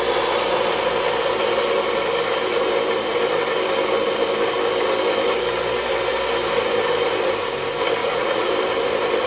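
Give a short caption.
Small Grizzly Industrial bench belt sander running steadily, its belt grinding away the rubber or silicone edge of a car suspension top hat pressed against it, taking it down to the hard plastic ring inside.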